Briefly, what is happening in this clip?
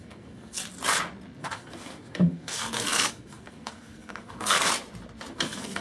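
Paper rustling in three short bursts as a sheet or booklet is handled on a table, with a few light taps and one soft knock in between.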